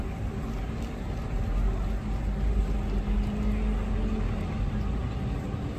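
Steady low rumble of city traffic, with the hum of vehicle engines running.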